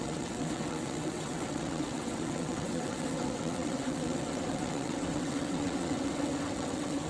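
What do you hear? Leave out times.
LG AiDD Steam F4V910BTSE direct-drive washing machine spinning, its motor whine rising slowly in pitch as the drum speeds up during the final spin.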